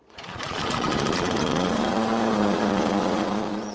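Lawn mower engine starting up: rapid firing that quickens and rises in pitch over about two seconds, then runs steadily at speed before cutting off suddenly near the end.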